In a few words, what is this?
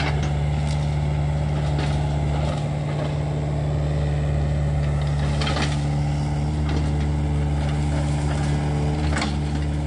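excavator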